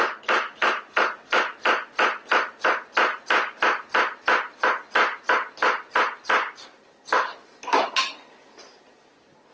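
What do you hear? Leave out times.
Chef's knife slicing a striped cucumber into thin half-moons on a cutting board.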